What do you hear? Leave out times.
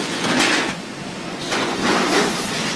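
Sheet-metal workshop noise: repeated metallic clanks and knocks with a noisy rattle between them.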